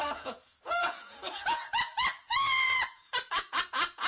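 A woman laughing hard in repeated bursts, with one long high-pitched held squeal about two and a half seconds in.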